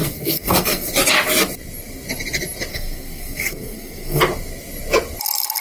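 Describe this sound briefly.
Flat screwdriver scraping and clicking in the slots of rusty screws on an antique cast-iron potato peeler as they are worked loose.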